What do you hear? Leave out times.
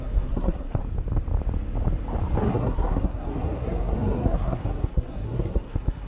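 Motor scooter riding along a road past trucks and traffic, its engine and road noise running steadily, with a vehicle horn tooting.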